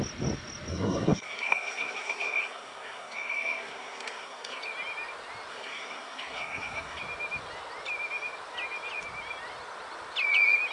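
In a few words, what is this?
bird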